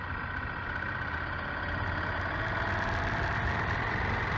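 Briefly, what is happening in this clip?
Honda Varadero XL1000 motorcycle's V-twin engine running under way, its note climbing and falling with the throttle.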